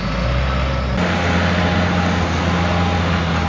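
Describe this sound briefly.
Ballast unloading train's heavy engine running steadily, its speed stepping up and down several times.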